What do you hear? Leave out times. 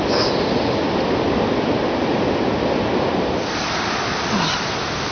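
Steady, even rushing noise of a mountain river flowing below in its gorge.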